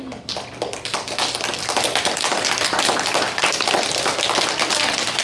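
Audience applauding with dense, irregular clapping that starts about half a second in and thins out near the end.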